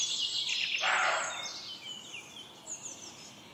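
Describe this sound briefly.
Bird chorus: many birds chirping and twittering.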